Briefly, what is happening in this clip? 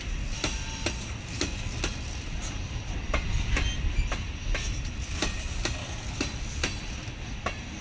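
Freight cars rolling steadily past on jointed track: a continuous low rumble with frequent irregular clicks of wheels over rail joints and a thin, steady high-pitched whine from the moving train.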